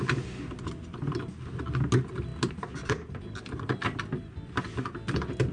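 Hard plastic toy parts clicking and knocking as hands handle a plastic toy dog figure and its motorcycle sidecar: a string of irregular sharp clicks.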